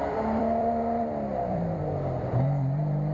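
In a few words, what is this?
SUV engine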